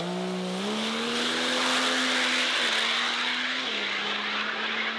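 Race vehicle accelerating hard on a drag strip. The engine's pitch climbs over the first second, then holds steady with a slight dip near four seconds, under loud exhaust noise.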